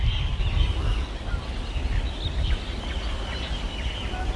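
Low rumble of wind on the microphone, with faint, scattered high bird chirps.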